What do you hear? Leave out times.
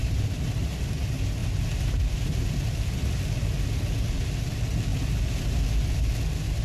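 Heavy rain on a car's windshield and body, heard from inside the cabin, over the steady engine and tyre noise of the car driving on a wet road.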